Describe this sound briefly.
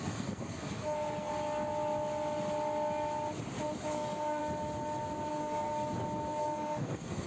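Moving passenger train heard from inside the carriage at an open window: a steady loud rumble with wheel clatter over the rails.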